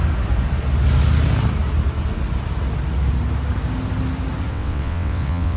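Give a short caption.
Street traffic heard from the open top deck of a moving double-decker tour bus: a steady low rumble of the bus and passing cars.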